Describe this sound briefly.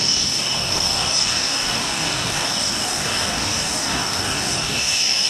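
Panavia Tornado jet idling: a steady high-pitched turbine whine over a constant rushing engine noise.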